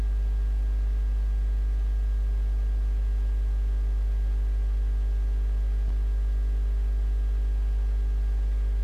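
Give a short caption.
Steady electrical hum: a strong low drone with fainter steady tones above it, unchanging throughout.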